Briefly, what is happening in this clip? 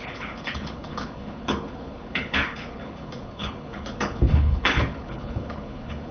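Scattered, irregular metallic clicks and ticks of a small wrench and a brass burner orifice knocking against the gas range's burner base as the orifice is tightened during a natural gas to LP conversion.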